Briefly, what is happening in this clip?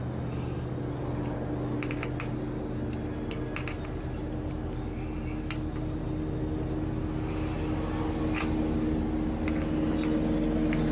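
A steady engine drone that slowly grows louder, with scattered light clicks and taps of plastic intake parts being handled and fitted together.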